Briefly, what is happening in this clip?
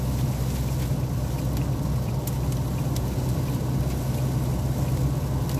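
Inside a moving car: a steady low drone of engine and road noise, with wind rushing over the car in a dust storm and a few faint ticks.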